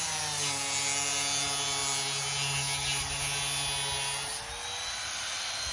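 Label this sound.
power tool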